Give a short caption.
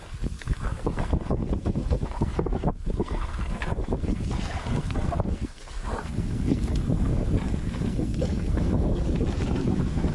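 Wind buffeting the camera microphone in an uneven low rumble, over the splash and drip of a double-bladed kayak paddle dipping into the water stroke after stroke.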